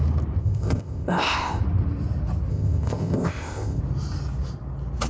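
Hand work on a serpentine belt being pulled over an engine pulley with a towel: two sharp clicks, one about half a second in and one near the end, and a few short hissing rushes, over a steady low rumble.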